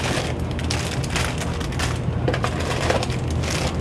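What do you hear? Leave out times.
Plastic bags of jelly beans crinkling and rustling in irregular bursts as they are handled and dropped into a wire bin, over a steady low hum.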